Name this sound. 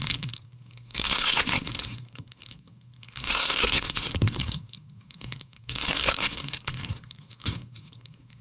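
plastic wrapper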